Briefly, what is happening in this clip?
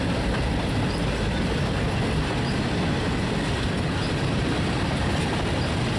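Freight train's covered hopper cars rolling past: a steady, unbroken noise of steel wheels running on the rails.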